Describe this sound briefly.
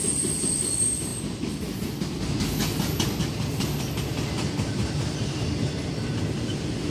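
Norfolk Southern intermodal freight train of double-stack well cars rolling past, a steady rumble of wheels on rail.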